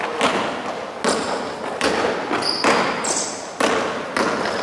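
Basketball being dribbled on a hardwood gym floor: about six sharp bounces, each under a second apart and echoing in the large hall. Short high sneaker squeaks on the floor between the bounces.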